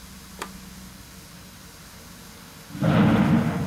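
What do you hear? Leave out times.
Thunderclap.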